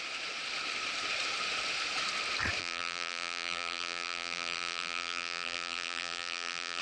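Mountain stream rushing over rocks close to the microphone, a steady hiss of white water. One short knock sounds about two seconds in.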